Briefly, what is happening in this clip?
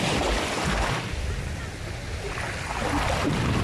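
Sea waves breaking and washing in.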